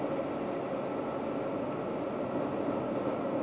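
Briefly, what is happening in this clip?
Steady road and engine noise of a car being driven, heard inside the cabin, with a constant hum.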